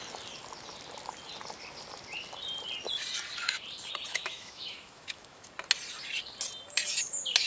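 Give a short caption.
Woodland birds chirping and singing, mixed with light metallic clinks and scrapes of a spoon against a steel pot and camp plate as stew is served out.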